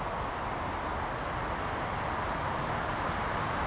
Jinning Township, Kinmen County - At the lake
Birds singing, Wind, In the woods
Zoom H2n MS+XY
金門縣 (Kinmen), 福建省, Mainland - Taiwan Border